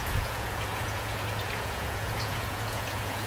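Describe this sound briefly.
Steady rain falling, a dense even patter of drops, over a low steady hum, with a few brief louder knocks scattered through.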